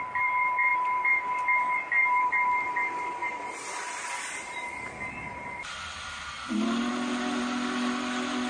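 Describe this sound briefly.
Union Pacific Big Boy No. 4014 steam locomotive's chime whistle blowing a deep chord of several notes in long blasts, with two short breaks, over hissing steam.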